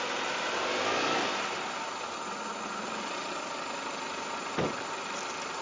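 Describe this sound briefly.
1997 Toyota Camry four-cylinder engine running steadily with its idle air control valve unplugged, which makes it run smoother.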